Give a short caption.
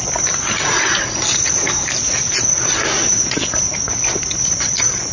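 Insects keep up a steady, high-pitched drone. Over it come scattered small clicks and soft rustles of hands picking rice off a banana leaf, as people eat.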